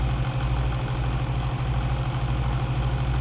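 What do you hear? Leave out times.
A machine running steadily, a low hum with a regular throb, like an idling engine.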